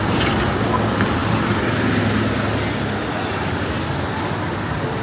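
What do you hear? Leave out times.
Steady street traffic noise from cars passing on a busy road, with engine hum, and the voices of passers-by mixed in.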